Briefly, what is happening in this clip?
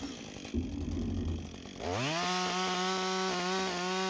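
Two-stroke chainsaw revving in three long bursts as it cuts through a standing tree trunk, its pitch sagging and recovering under load. After the cut it goes quieter, with scattered knocks and rustling.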